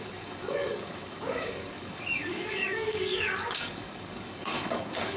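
Snail curry simmering in a metal wok on a gas stove: a steady hiss. Near the end come two sharp metal knocks.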